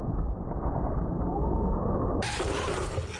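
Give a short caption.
XLF X03 1/10-scale brushless electric 4WD RC truck driving over dirt and grass: motor whine with tyres scrabbling and throwing up dirt and debris.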